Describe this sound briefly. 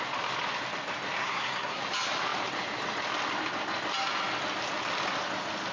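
Borewell boring machine running: its engine and gear drive turn steadily, with repeated metallic clanks from the rotating drive.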